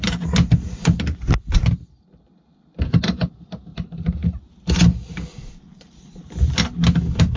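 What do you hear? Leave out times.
Metal lock nut on an electrical cable connector being threaded on and tapped tight.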